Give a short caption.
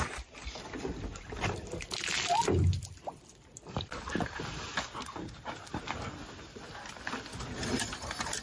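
Canoe being loaded and handled at the water's edge: packs and gear knocking against the hull, with water sloshing.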